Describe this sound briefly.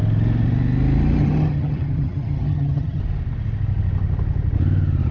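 Dual-sport motorcycle engine running while riding a dirt track, heard through the bike's onboard camera.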